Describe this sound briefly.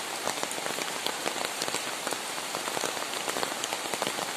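Steady rain falling on leafy garden shrubs and wet ground: an even hiss made of countless separate drop hits.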